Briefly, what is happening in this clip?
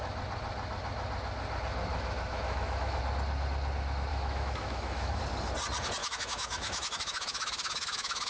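A T-74 crawler tractor being towed by a KrAZ truck to turn its engine over: the truck's diesel runs under load while the tractor's steel tracks clank.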